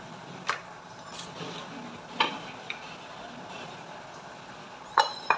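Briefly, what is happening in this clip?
Wooden rolling pin working rice-flour dough on a granite counter, with a few sharp knocks of wood on stone.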